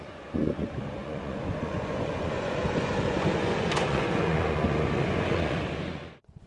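Steady rushing wind noise on the microphone, starting with a few soft knocks about half a second in, swelling, and cutting off suddenly near the end. There is a sharp click about four seconds in.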